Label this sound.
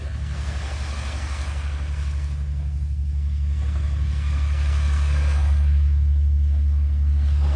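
waves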